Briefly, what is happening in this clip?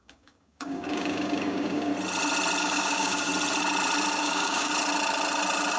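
Wood lathe spinning an oak blank.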